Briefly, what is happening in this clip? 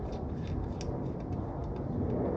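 Steady low hum of shop room noise, with scattered faint light clicks of a hand Torx driver backing out the screws of a Harley primary derby cover.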